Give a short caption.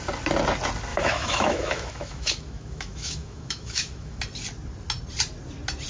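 A kitchen knife being sharpened by hand.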